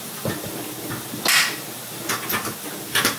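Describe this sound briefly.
Irregular clicks, knocks and clatter of a collapsible tripod stand and its mast being handled, unfolded and fitted together on a wooden floor.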